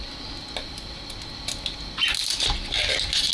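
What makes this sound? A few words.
bird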